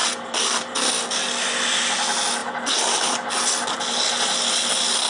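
Sandpaper held by hand against a wooden ball spinning on a wood lathe, making a steady rasping hiss that breaks off briefly several times, over the lathe's faint steady hum.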